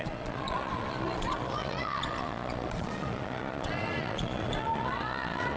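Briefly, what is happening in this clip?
Volleyball rally: a leather volleyball struck several times by hands and arms, each hit a sharp smack, over the steady noise of a sports hall with voices.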